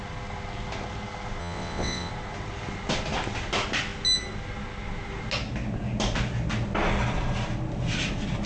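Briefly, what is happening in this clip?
Belt conveyor of an online thermal inkjet coding line running with a steady low hum.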